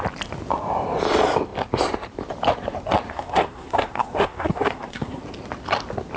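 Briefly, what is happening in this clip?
Close-miked wet chewing and smacking of spicy sea-snail somen noodle salad with crunchy cucumber and carrot: a constant run of quick mouth clicks and squelches.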